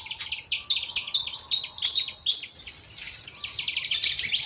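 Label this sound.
bird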